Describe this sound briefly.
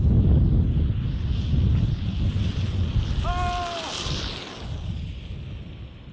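A sled scraping and hissing down an ice-crusted slope, with wind rumbling on the microphone.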